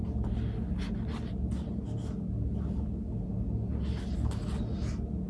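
Soft, brief rustles of paper pages being handled and a pen scratching on paper, over a steady low hum. The strokes cluster about three and a half to four and a half seconds in.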